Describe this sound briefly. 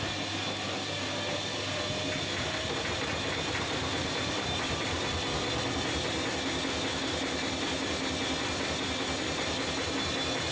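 Electrolux EWF9042R7WB front-loading washing machine spinning up its drum with a light load.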